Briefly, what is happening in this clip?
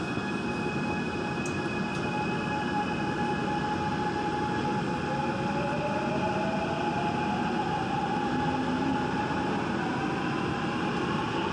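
Gwangju Metro Line 1 train running through a tunnel: a steady rumble of wheels on rail.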